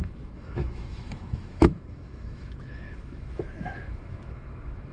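Sharp plastic clicks and knocks from the windshield cowl panel being handled and its locking tabs pushed loose, two louder ones about a quarter second and about two seconds in, with fainter ticks between.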